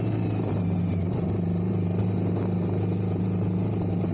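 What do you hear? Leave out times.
BMW G 310 motorcycle's single-cylinder engine pulling under throttle.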